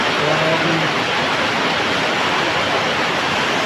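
Heavy rain falling in a loud, steady rush, with water pouring off the roof edges onto the roof of a tricycle sidecar.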